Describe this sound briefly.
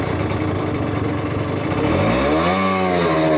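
Small motor scooter's engine running under way.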